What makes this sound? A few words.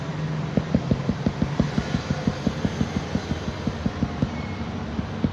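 pen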